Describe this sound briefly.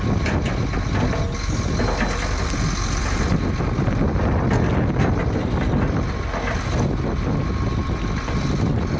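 SHACMAN dump truck's diesel engine running steadily while its raised bed tips out a load of rock and dirt.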